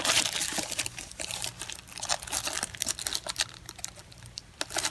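Clear plastic wrapper on a pack of sanding sheets crinkling and crackling as it is handled, in irregular bursts that are busiest in the first two seconds and come again briefly near the end.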